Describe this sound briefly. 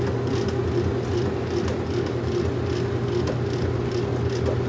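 Washing machine running with a steady, even hum and scattered light ticks.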